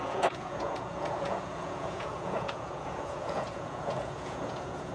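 Steady running noise inside the passenger cabin of a JR 651 series electric train moving at speed, with a few faint clicks from the rails, one a little sharper about half a second in.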